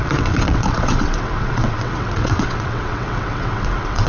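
Typing on a computer keyboard: a run of uneven key clicks.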